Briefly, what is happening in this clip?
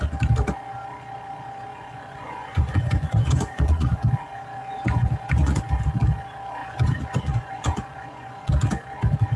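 Typing on a computer keyboard: uneven bursts of keystrokes with short pauses between them, over a faint steady hum.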